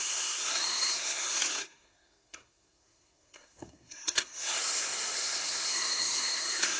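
Power drill with a socket extension running main bearing cap bolts into a tractor's engine block. The motor whines in two runs, the first near the start and the second about halfway through, each ending abruptly. There are a few light clicks in the pause between them.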